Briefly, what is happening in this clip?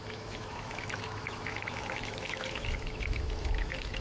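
Hot oil in a cast iron Dutch oven sizzling and crackling as battered catfish fries: a dense, continuous patter of small pops.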